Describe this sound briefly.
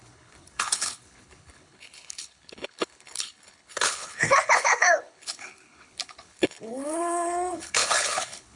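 Muddy plastic toy cars and trucks clicking and clattering as they are picked up and dropped into a wicker basket.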